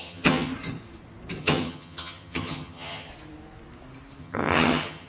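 A run of sharp metal clicks and knocks as the small key-locked safe inside the bottom of a steel gun cabinet is worked shut and locked, followed about four and a half seconds in by a half-second rustling scrape.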